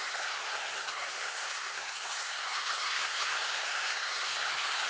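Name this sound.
water noise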